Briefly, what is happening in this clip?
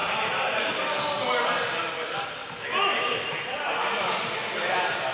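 A ball bouncing again and again on the hard floor of a large, echoing sports hall, with several people's voices talking and calling over it.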